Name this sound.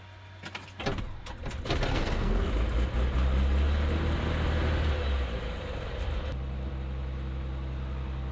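aircraft engine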